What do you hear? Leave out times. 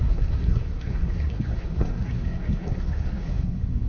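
Engine coolant draining from a truck's radiator in a thin stream, splashing into a plastic drain pan already full of coolant.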